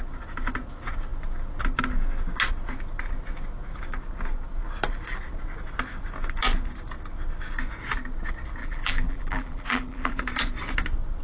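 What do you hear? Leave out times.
Plastic clasps of the PinePhone keyboard case clicking loose one by one as a plastic opening pick and fingers pry along the seam, with scraping and handling noise between the irregular sharp clicks.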